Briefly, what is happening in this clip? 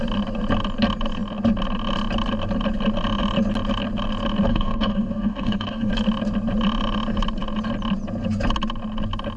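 7¼ inch gauge miniature locomotive running steadily along the track, with wheels rumbling on the rails.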